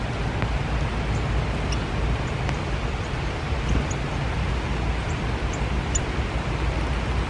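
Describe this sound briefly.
Steady rain falling on leaves and the camera, an even hiss with a low rumble.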